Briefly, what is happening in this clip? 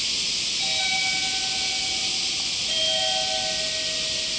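Steady high hiss of a summer cicada chorus, with a few faint held tones at different pitches over it.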